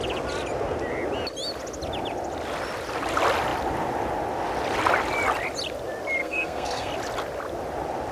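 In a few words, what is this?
stream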